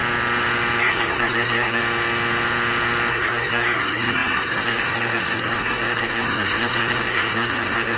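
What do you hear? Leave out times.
Electric motor and propeller of a HobbyZone Champ RC plane running steadily in flight, heard loud and close from a camera mounted on the plane.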